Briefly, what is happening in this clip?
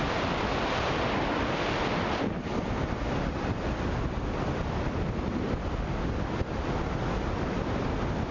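Loud, steady wind rush from airflow over the onboard camera's microphone on a Skywalker FPV plane in flight.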